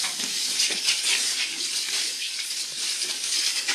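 Rustling and shuffling of a group of children moving together, clothes brushing and feet scuffing on the floor, a steady hiss broken by many small scrapes.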